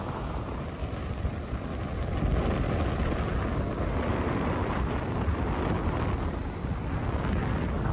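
Rough sea surf breaking and washing onto a rocky shore, a continuous rushing roar that swells about two seconds in. Strong wind buffets the microphone, adding a low rumble.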